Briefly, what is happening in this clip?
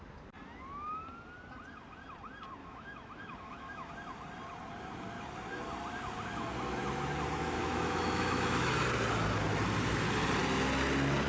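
Police car sirens sounding as cars on blue lights approach through traffic: a rising wail.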